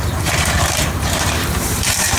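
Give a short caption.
A small dog crunching dry kibble from a stainless steel bowl, with irregular crunches and clicks of kibble against the metal, over a steady low hum.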